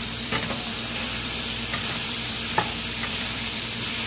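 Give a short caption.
Chopped carrots, bell pepper, celery and onion sizzling in olive oil in a stainless steel frying pan, with a steady hiss. A wooden spatula stirs the vegetables and knocks against the pan about a dozen times.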